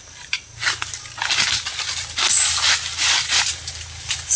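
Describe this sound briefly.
Dry leaves, twigs and branches rustling and crackling in irregular bursts as a person pushes through forest undergrowth and handles branches.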